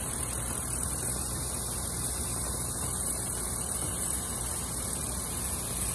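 Kubota M6040SU tractor's diesel engine running steadily as it pushes soil with its front blade: a steady low drone with a hiss over it.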